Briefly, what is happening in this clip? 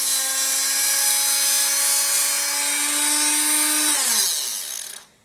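Rotary tool spinning a thin cut-off wheel and cutting through a brass tube that is turned by hand against the disc. A steady high motor whine with a grinding hiss.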